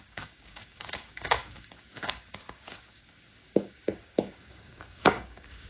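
Tarot cards being shuffled and handled: a run of irregular clicks and slaps of cards, with a few louder slaps in the second half as cards come off the deck onto the table.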